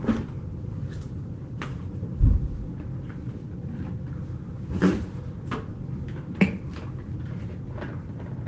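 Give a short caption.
Scattered clicks and knocks of the Shark Rocket stick vacuum being handled, with its motor off.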